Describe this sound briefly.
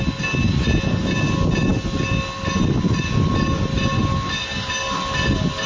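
Norfolk & Western M-class 4-8-0 steam locomotive No. 475 working a freight train toward the listener: a steady loud rumble, with several faint steady high tones held above it.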